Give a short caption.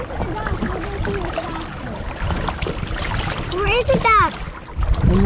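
Kayak paddling on a lake: water sloshing along the hull.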